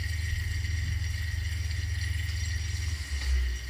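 Steady low hum with faint room noise. The hum shifts in pitch a little over three seconds in.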